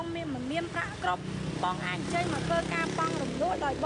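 A man talking over street traffic. A passing motor vehicle's engine hum grows louder from about a second in and fades near the end.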